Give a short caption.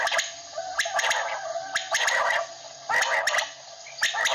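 Common quail (batair) calling over and over.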